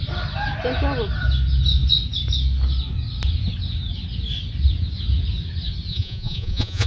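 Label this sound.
chicken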